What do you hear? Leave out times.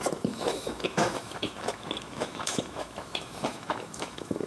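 Close-miked chewing of a crumb-coated fried egg devil (Bengali egg chop): crunchy bites and wet mouth sounds with many sharp clicks.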